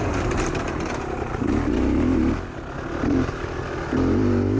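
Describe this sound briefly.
Beta 300 two-stroke enduro motorcycle engine revving hard under load, its pitch rising and falling over and over as the throttle opens and closes, with a few brief drops where it comes off the throttle.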